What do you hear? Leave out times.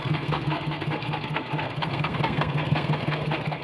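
Small single-cylinder diesel engine of a homemade 'ledok' dump truck chugging steadily as the truck drives with a bed full of sand.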